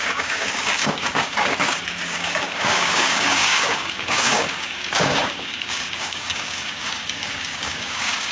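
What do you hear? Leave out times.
Styrofoam packing insert being pulled out of a cardboard box: scattered clicks and knocks.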